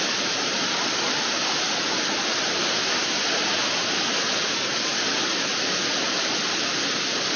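Wata-ga-taki, a 32 m waterfall, rushing: a steady, even roar of falling water.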